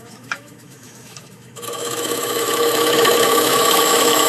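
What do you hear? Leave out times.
Turning gouge cutting into a spinning walnut-and-cherry bowl blank on a wood lathe: a loud, steady cutting noise in several passes, broken by short pauses as the tool comes off the wood.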